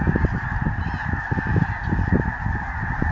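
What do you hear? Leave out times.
A huge flock of snow geese calling all at once, a dense, unbroken din of honks with no single call standing out. An irregular low rumble swells and fades underneath.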